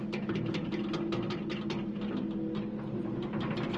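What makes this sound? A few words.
track loader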